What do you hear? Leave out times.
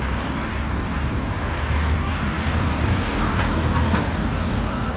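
Road traffic on a town street: car engines and tyres running past, with a steady rumble throughout.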